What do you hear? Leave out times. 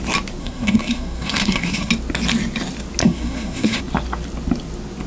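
A spoon scooping and scraping spicy crab marinade and crab pieces on a ceramic plate, with irregular sharp clicks of the spoon against the plate. Chewing sounds run between the clicks.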